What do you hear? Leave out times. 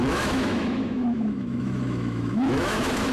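Audi R8 Mk2 V10 Plus's 5.2-litre V10 through an Fi valved aftermarket exhaust, idling steadily.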